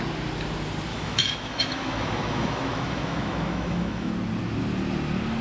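Steady low rumble of nearby road traffic, a vehicle engine running close by, with two light clinks of metal cutlery on a plate about a second in.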